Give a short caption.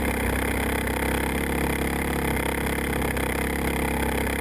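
Engine of a small propeller-driven aircraft running steadily, heard from the craft carrying the camera.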